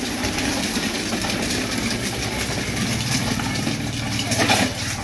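Hard plastic wheels of a foot-pushed ride-on toy car rolling over paving tiles: a continuous rattling rumble, with one louder knock near the end.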